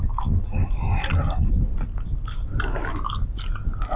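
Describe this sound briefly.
Bubble gum (Big League Chew) being chewed, with an irregular run of mouth clicks and lip smacks.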